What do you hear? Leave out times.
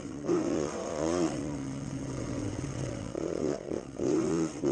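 Dirt bike engine being ridden.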